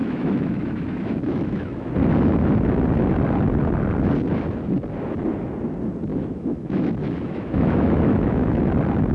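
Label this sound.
naval gunfire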